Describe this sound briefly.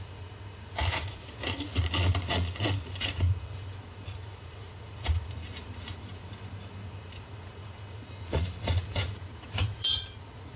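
Small metal parts of a wall clock movement clicking and clattering as it is taken apart by hand.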